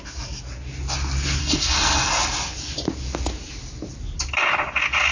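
Fingers rub and handle the plastic case of a small Mitsubishi pocket radio and turn its thumbwheel, making scratchy handling noise and a few sharp clicks. A little before the end, the radio's speaker comes on with a hiss.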